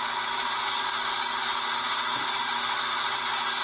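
MIG welder current arcing at the terminal of a 14.4 V nicad drill battery pack, a steady crackling buzz over a low electrical hum, as the dead pack is zapped to revive it. The crackle cuts off right at the end as the gun is pulled away.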